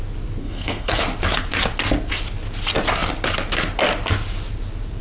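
A deck of tarot cards being shuffled by hand: a quick, uneven run of card slaps and flicks that starts about a second in and stops about a second before the end.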